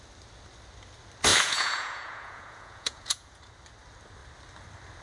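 A single shot from a Keystone Crickett .22 LR single-shot rifle: one sharp crack with a tail that dies away over about a second. About a second and a half later come two short sharp clicks in quick succession.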